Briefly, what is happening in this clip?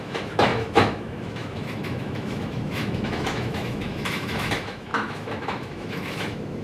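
Small sponge roller loaded with thinned acrylic paint rolling across a stretched canvas, a steady soft swish.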